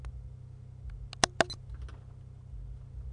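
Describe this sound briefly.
Low steady hum of a stationary car idling, heard inside the cabin.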